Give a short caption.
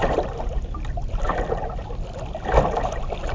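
Water lapping and trickling against the hull of a small outrigger boat, in irregular sloshes over a steady low rumble.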